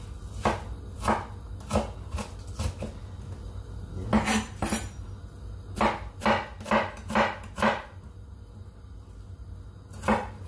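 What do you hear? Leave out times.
Chef's knife chopping a red onion on a wooden cutting board.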